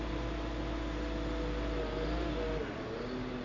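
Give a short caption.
Caterpillar C7 diesel engine of a Ford F750 bucket truck running, with the hydraulic system working the Hi-Ranger TCX-55 boom: a steady whine made of several pitches.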